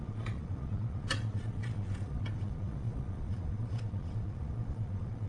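A few light clicks and scrapes of a metal pizza server against a pizza pan, with a sharper knock about a second in, over a steady low hum.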